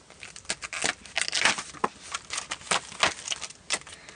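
Hands unpacking a phone armband from its plastic wrapping: irregular crinkles, clicks and taps, with two louder rustles about a second and a half and three seconds in.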